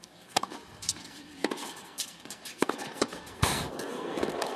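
Tennis ball struck by rackets in a doubles rally: a serve about half a second in, then sharp hits roughly a second apart, the loudest about three and a half seconds in. Crowd noise swells near the end.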